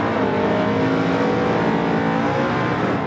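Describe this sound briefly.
Drag-race car engine running at a low steady rumble.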